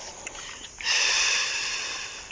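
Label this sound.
puppy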